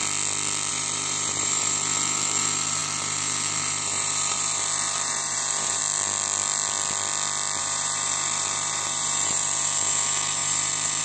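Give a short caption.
AC TIG welding arc on porous, contaminated cast aluminium-silicon alloy, giving a steady buzz over a hiss. The welder is set to a sine wave at 50 Hz, and that frequency sets the pitch of the buzz.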